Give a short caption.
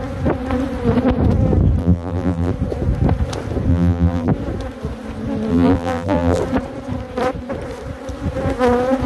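Honey bees buzzing around an opened hive, several flying close past the microphone so their hum rises and falls in pitch, over a steady background hum of the colony. A few light clicks are mixed in.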